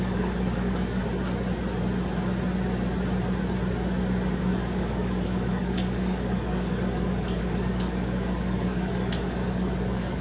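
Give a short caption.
Steady mechanical hum of room machinery, a low even drone with a fan-like hiss over it, with a few faint clicks.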